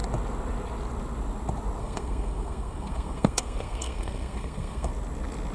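Steady low outdoor rumble and hiss with scattered faint ticks, and two sharper clicks about three seconds in.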